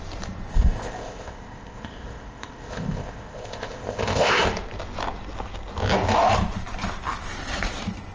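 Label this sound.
plastic bag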